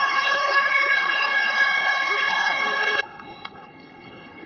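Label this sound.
horn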